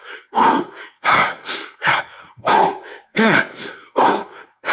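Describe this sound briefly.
A man breathing hard from exertion while sprinting in place.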